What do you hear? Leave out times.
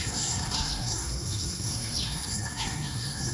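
Rural morning birdsong: many small birds chirping throughout.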